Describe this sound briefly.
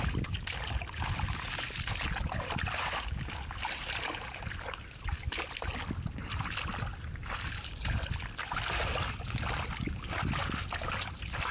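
Hands splashing and sloshing in shallow muddy water, groping through the mud.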